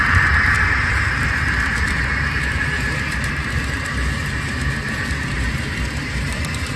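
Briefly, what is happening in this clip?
Model double-stack container train rolling past on its track, a steady whir of wheels and running gear.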